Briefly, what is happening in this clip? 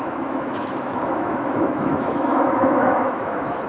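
Steady low rumble of urban outdoor background noise, such as distant traffic or an aircraft overhead, with no clear single event standing out.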